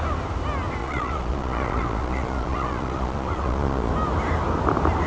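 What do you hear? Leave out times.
A flock of birds over the river calling: many short rising-and-falling calls, overlapping and repeated, over a low steady rumble.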